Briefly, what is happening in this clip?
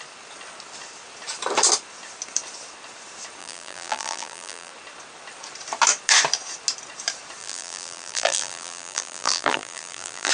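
Cutters snipping and clicking on a thin plastic trellis strip.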